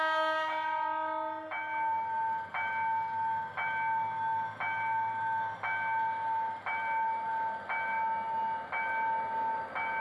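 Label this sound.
crossing bell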